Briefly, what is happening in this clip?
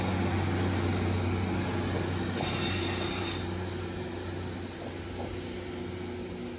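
Northern Class 150 Sprinter diesel multiple unit 150275 pulling away from a station platform.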